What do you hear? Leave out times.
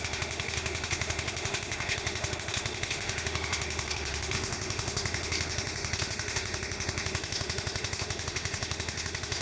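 Farm tractor's diesel engine running steadily under load while hauling a trolley heaped with soil, with a fast, even engine pulse.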